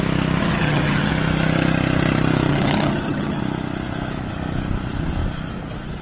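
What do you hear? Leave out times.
A motor vehicle's engine running as it travels along a road, a steady low hum with road noise.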